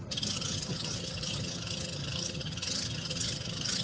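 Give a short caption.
An insect stridulating.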